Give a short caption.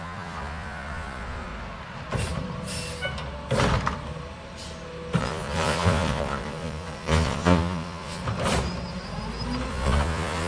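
Mack LR garbage truck with a McNeilus front-loader body and Curotto Can arm, running on natural gas.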